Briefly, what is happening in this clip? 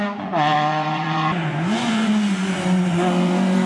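Renault Clio hillclimb race car's four-cylinder engine revving hard, its pitch climbing through the gears and dropping on lifts and downshifts for the bends. The sound jumps abruptly a few times.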